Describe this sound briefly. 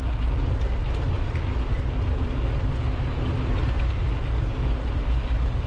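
Steady low rumble of wind and road noise on a camera moving along with a bicycle ride.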